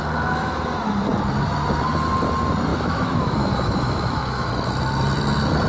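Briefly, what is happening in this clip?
Kubota M6240SUH tractor's diesel engine running under load as it drags a rotary tiller through wet paddy mud, its note wavering up and down.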